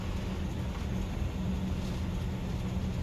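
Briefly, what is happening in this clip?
Bus engine and road noise heard from inside the cabin at the front while cruising on a highway: a steady low drone.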